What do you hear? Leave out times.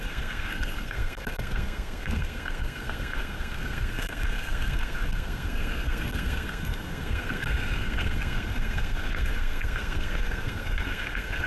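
Mountain bike riding on a dirt singletrack, heard from a camera on the bike or rider: wind buffeting the microphone and tyre rumble, with a steady high-pitched buzz throughout.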